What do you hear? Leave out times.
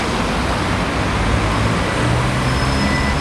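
City street traffic noise with cars passing, a steady low rumble.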